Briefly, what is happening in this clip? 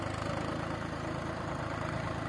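Mahindra tractor's diesel engine running steadily under load.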